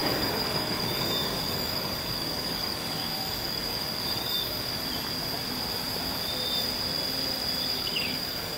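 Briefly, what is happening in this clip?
Passenger train rolling away round a curve.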